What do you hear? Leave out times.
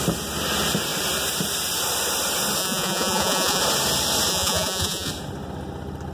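Automatic car wash spraying water over the car, heard from inside the cabin.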